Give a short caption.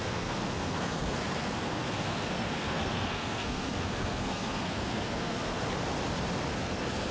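Tsunami floodwater rushing and churning past in a steady, loud rush.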